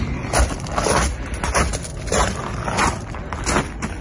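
Footsteps on a wood-chip path, about seven steps at an even walking pace.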